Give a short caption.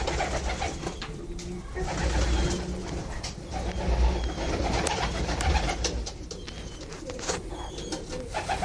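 Homing pigeons cooing in a loft: several low, warbling coos overlapping almost without a break, with a few short clicks among them.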